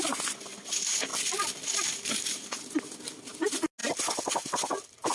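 Plastic-gloved hands kneading and mixing raw marinated meat in a metal pot: wet squelching and plastic crinkling in quick, irregular strokes. The sound cuts out for a moment about three and a half seconds in and goes quiet again about a second later, before the squelching picks up at a faster pace.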